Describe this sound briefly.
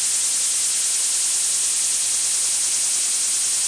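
Loud steady static hiss in the sound feed, strongest in the high treble.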